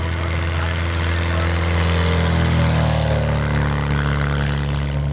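Propeller-driven aerobatic biplane's engine at full takeoff power as it rolls down the runway, growing louder, then dropping in pitch as it passes about three seconds in.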